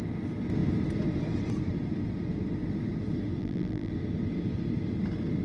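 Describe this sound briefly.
Steady cabin noise of a jet airliner in flight: a loud low rumble of engines and rushing air.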